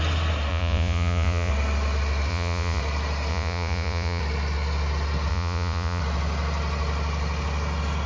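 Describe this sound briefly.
Heavy diesel engine of earthmoving machinery running steadily with a deep drone.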